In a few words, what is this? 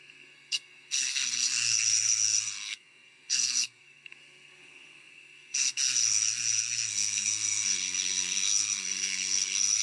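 rotary tool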